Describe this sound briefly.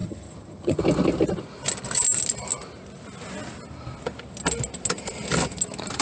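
Scattered light clicks and short bursts of metallic jingling from small objects being handled.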